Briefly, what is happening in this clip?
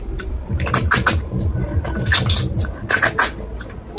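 Snails in their shells being sucked out by mouth and eaten.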